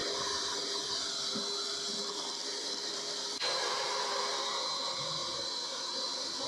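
Electric hand mixer running steadily, a hiss with a high whine over it, as it beats a thickening batch of sucre à la crème (brown-sugar fudge). A short click about three and a half seconds in.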